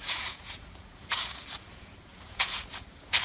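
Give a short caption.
Hands poking, squeezing and pulling apart thick foamy slime in a plastic tub, making a stream of irregular crackles, pops and tearing sounds.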